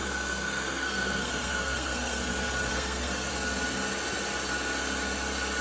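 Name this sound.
CNC mill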